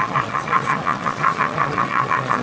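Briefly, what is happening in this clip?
Sound-fitted OO gauge model steam locomotive chuffing in an even, quick rhythm as it hauls a train of coal wagons.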